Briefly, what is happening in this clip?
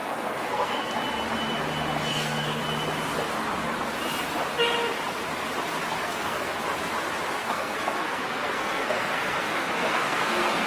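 Road traffic on a city street: cars and a bus going by.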